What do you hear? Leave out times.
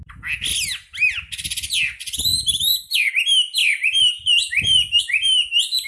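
Chinese hwamei (Garrulax canorus) singing loudly in long, dense rolling phrases of fast sweeping whistles and rapid trills, broken by a few short pauses.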